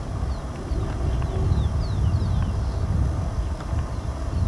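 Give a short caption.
Wind rumbling on the microphone, with small birds calling in short downward-sliding chirps scattered throughout. A few sharp clicks.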